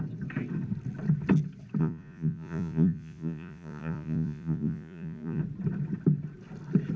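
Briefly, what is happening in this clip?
Choppy river water slapping and splashing against the side of a boat in irregular knocks, with wind buffeting the microphone.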